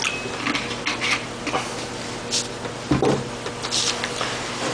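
Light clicks and taps of small hard objects being handled, with one sharp knock about three seconds in.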